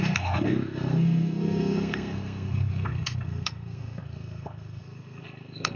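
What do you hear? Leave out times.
A loud, wavering engine-like rumble that rises and falls in pitch, with scattered sharp clicks of gravel and plastic toy parts as a toy excavator scoops stones into a toy dump truck.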